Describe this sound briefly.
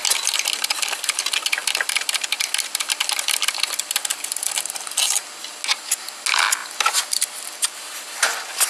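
Socket ratchet clicking in quick runs as it undoes the throttle body's retaining screws, with short pauses between runs.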